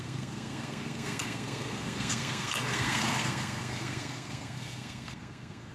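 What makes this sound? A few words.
motorcycle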